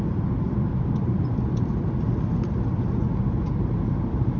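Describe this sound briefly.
Steady cabin roar inside a Boeing 737-800 descending on approach: its CFM56 turbofan engines and the airflow past the fuselage, heard from a window seat over the wing, even and unchanging, with a faint steady tone above the low rumble.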